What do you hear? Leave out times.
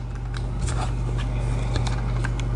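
Scattered metallic clicks and knocks of fingers working the shell latch in the loading port of a Mossberg 500 pump shotgun, trying to free a shell that is stuck in the magazine tube.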